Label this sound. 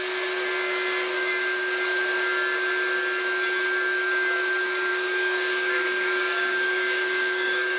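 CNC router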